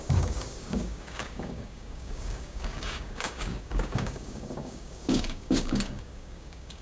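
Wooden cupboard doors being opened and swung wide: a scatter of knocks and clicks of wood, with soft handling sounds between them, the loudest knock about five and a half seconds in.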